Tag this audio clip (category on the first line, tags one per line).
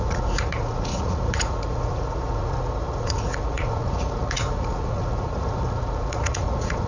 Sound effects > Objects / House appliances
Blue-brand
Blue-Snowball
close
foley
open
permanent-marker
top